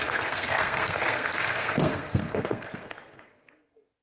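An audience applauding, fading out to silence about three and a half seconds in. A sharp knock about two seconds in is the loudest sound, followed by a few softer knocks.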